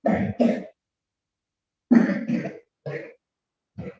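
A person coughing and clearing the throat: two quick coughs, a pause of about a second, then three more in close succession. A last short one comes right at the end, with silence between the groups.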